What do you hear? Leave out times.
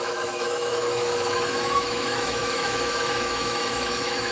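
Electric stand mixer running, its wire whisk beating eggs in a stainless steel bowl.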